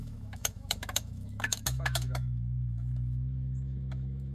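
Off-road vehicle's engine running at idle, with a run of sharp clicks over it in the first half. About two seconds in, the engine note settles into a steady idle.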